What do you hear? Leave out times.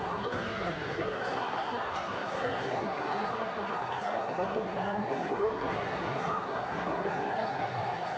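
A basketball dribbled and bouncing on a hardwood gym floor during play, over steady, indistinct crowd chatter that echoes around a large gym.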